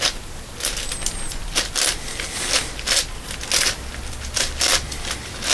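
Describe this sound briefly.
Plastic layers of a Meilong 10x10 speed cube being turned by hand.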